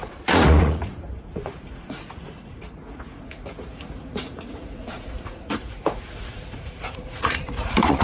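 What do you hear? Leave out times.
A car door shutting with one loud knock.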